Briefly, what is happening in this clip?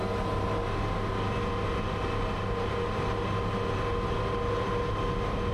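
Daimler Ferret Scout Car Mk.1/2 driving at steady road speed, its Rolls-Royce B60 straight-six petrol engine running under load with a steady whine over a deep rumble.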